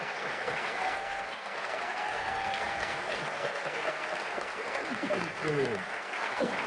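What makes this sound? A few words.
audience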